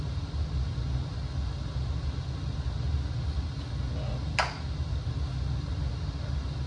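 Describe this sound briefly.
A steady low rumble, with two sharp clinks of scrap metal parts being handled.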